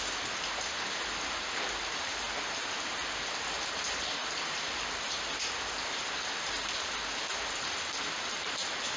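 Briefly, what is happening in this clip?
Steady rain falling on leaves, an even hiss with a sharp tap of a nearby drop now and then.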